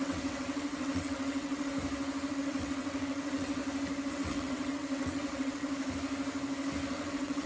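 Escalator running: a steady mechanical hum with a fast, even flutter.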